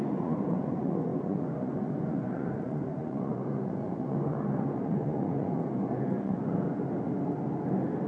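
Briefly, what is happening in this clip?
NJ Transit Comet passenger coaches rolling past a platform as the train departs, a steady rumble of steel wheels on rail.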